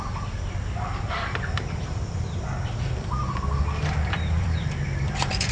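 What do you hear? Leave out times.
Chickens clucking and calling now and then over a low steady hum.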